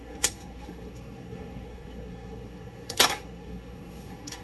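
Three sharp clicks or knocks from kitchen items being handled on the counter, the loudest a quick double knock a little past three seconds in, over a steady low hum.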